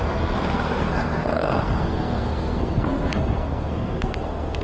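Steady running noise of a vehicle on the road: a low engine hum under a hiss of wind and tyres, with a few sharp clicks in the second half.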